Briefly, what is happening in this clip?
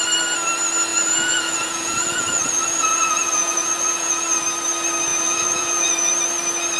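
Handheld orbital sander running with a steady high whine as it sands the gelcoat of a fibreglass boat hull, roughing it up for paint.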